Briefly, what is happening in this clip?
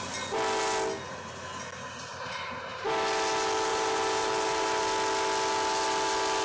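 Diesel locomotive's multi-chime air horn blowing a series of blasts, each a chord of several notes.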